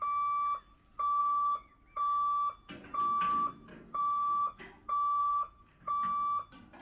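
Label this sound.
crossing buzzer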